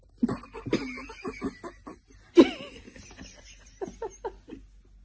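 A person laughing in short bursts, loudest about two seconds in.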